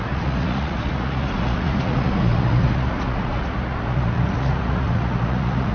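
Low, steady engine drone of the ro-ro cargo ship Seatruck Precision, over a faint hiss of outdoor background noise.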